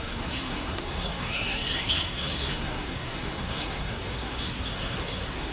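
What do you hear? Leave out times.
Red-rumped swallow singing: short phrases of chirps and rising glides, in three spells with pauses between them, over steady background hiss.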